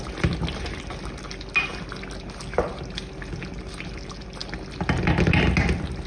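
Wooden spoon stirring chicken curry in a metal pan, scraping and knocking against the pan with scattered clicks. A louder run of knocks comes near the end.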